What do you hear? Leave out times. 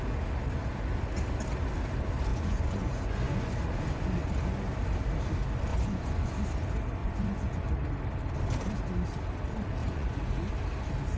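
Steady road noise of a car driving on a highway, heard from inside the cabin: a constant low rumble of engine and tyres.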